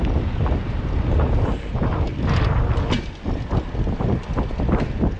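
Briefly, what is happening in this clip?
Wind buffeting the microphone of a rider on a moving bicycle, a heavy uneven rumble that gusts and dips.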